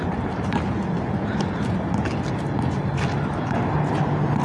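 A basketball bouncing on asphalt during a pickup game, with about five sharp, irregularly spaced bounces, the loudest near the end. Players' footsteps and a steady outdoor background can be heard under it.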